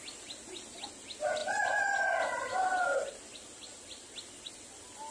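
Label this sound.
rooster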